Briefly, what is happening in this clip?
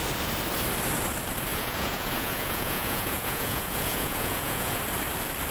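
Steady, loud hiss of steam from a Sirocco high-speed steam engine running on live steam from a small water-tube boiler, its exhaust blowing off in a continuous rush.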